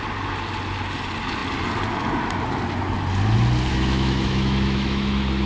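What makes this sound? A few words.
traffic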